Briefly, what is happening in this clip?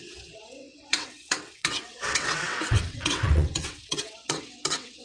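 Stir-frying bitter gourd and pork in thickened oyster-sauce gravy over high heat: a utensil scrapes and knocks against the pan in quick, irregular sharp clicks over a steady sizzle.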